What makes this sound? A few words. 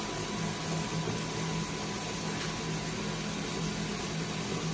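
coffee roaster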